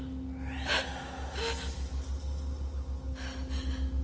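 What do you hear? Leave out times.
A young woman gasping in fright.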